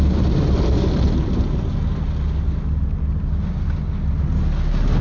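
Steady low rumble and hiss of PDQ tandem automatic car wash equipment, heard from inside the car's cabin. The hiss fades after about a second and a half, and the sound swells a little again near the end.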